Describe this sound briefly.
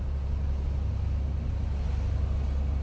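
Truck engine running steadily under way, heard from inside the cab as a deep, even drone with road noise.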